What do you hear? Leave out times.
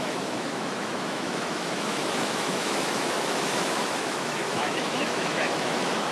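Surf washing on the shore in a steady, even rush.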